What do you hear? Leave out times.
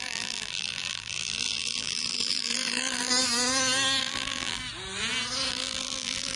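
Two-stroke gasoline engines of large-scale RC cars running hard, their pitch wavering and sweeping up and down as the throttle is worked.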